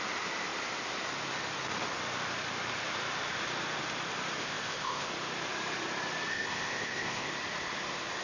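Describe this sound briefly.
Steady, even hiss of background ambience, with a few faint clicks.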